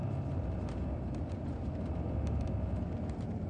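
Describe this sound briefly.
MCI D4500CL coach's Caterpillar C13 diesel engine and Allison B500 automatic transmission heard from inside the bus under way.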